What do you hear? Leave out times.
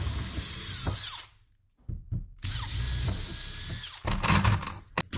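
Cordless drill running into a wooden strip on the workbench.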